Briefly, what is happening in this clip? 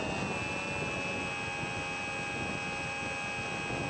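Bixler 3 RC plane's brushless electric motor and pusher propeller whining steadily in flight, with air rushing past the onboard microphone.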